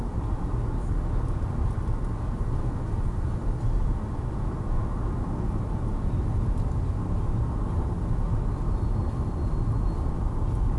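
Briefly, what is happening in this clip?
Car cabin road noise at highway speed, about 120 km/h, picked up by a dashcam: a steady low rumble of tyres and wind.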